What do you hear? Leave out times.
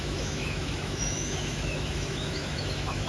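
Birds calling at dusk in scattered short, high chirps.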